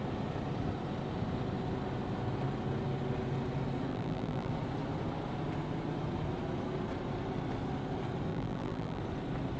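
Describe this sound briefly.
MAN TGS 32.400 concrete mixer truck's six-cylinder diesel engine idling steadily.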